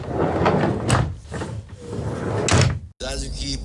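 A door slamming hard, the loudest sound, about three-quarters of a second before a sudden cut, with a lighter knock about a second in over a noisy background. A voice starts just after the cut.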